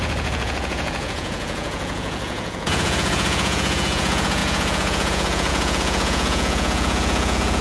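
Samsung front-load washing machine, with a dryer stacked on top, running and shaking violently: a fast, loud banging rattle that gets suddenly louder about two and a half seconds in. The cause was shipping bolts left in by the installers, which the owner found was what made it shake.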